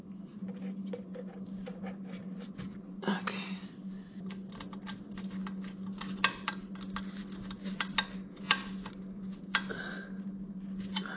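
Irregular small clicks and taps of hand tools and small metal parts as a temperature sensor and its wire terminal are fitted under a motorcycle radiator, over a steady low hum.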